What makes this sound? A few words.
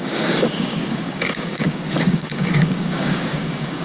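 fishing gear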